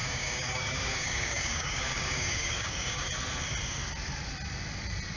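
JXD 506G quadcopter's motors and propellers whirring faintly as it descends slowly to land, with a thin high whine that shifts in pitch, fading toward the end as the throttle comes down.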